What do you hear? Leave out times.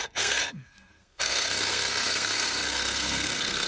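Cordless reciprocating saw cutting 1.5-inch ABS plastic pipe.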